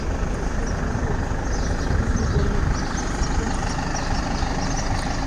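Steady low outdoor rumble with a faint hiss above it and no distinct events.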